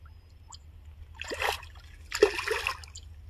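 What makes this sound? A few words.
fish splash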